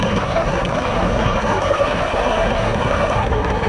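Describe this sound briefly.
Battery-electric FTX Carnage RC monster truck's motor and drivetrain whining as it drives, recorded from its roof, over the rumble of wind and the tyres on grass.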